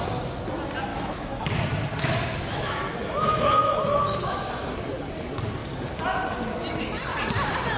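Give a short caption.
Sounds of an indoor basketball game: a basketball bouncing on a wooden court, short high sneaker squeaks, and players calling out, all echoing in a large sports hall.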